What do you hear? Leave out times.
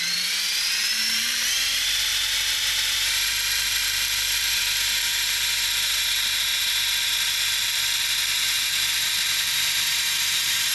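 LEGO electric motors spinning a propeller downforce fan and driving the train's wheels up a steep track.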